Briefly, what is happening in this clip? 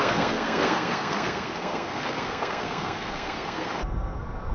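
Stormy sea surf washing against rocks.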